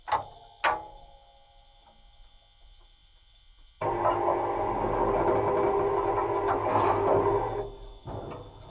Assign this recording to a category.
Sound effects > Other mechanisms, engines, machines